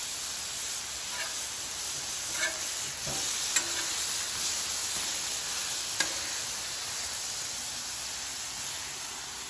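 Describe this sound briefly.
Venison burger patties sizzling on a hot Blackstone flat-top griddle, a steady frying hiss that slowly fades.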